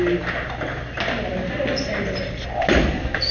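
Table-tennis balls clicking against paddles and tables, several tables at once, in a large echoing hall with voices in the background. One sharp, much louder knock about two and a half seconds in.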